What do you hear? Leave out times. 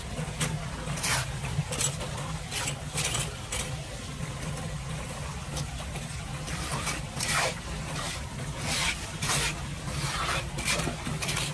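Small hand rake scraping and clicking against a metal drain grate and wet concrete as leaves and debris are pulled off, in irregular strokes, over water running into the drain and a steady low hum.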